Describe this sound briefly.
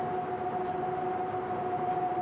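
EF63 banking locomotives running off along the track after being uncoupled, their noise slowly fading, over a steady two-note electric hum.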